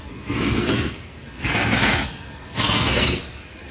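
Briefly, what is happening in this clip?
Freight train of covered hopper cars rolling past at a steady speed.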